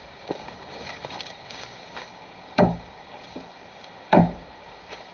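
Two heavy hammer blows struck on a timber log, about a second and a half apart, each a sharp crack with a short ringing decay; a light knock comes before them.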